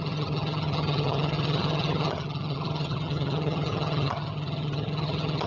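A small engine running steadily at idle, with a fast, even pulse, and a few sharp clicks of pipe being handled over it.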